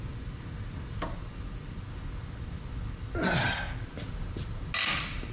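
Low steady workshop rumble with a faint click about a second in, a breathy exhale about three and a half seconds in, and a short, sharp clack near the end, the loudest sound here, from hand work at a bench vise.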